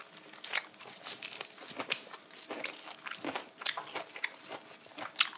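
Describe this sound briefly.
Close-miked chewing and crunching of grilled pork belly wrapped in fresh lettuce and leaves, irregular wet clicks and crunches continuing throughout.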